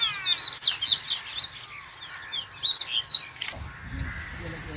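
Birds chirping in short, bright bursts, opening with a drawn-out call that falls in pitch. A low rumble comes in about three and a half seconds in.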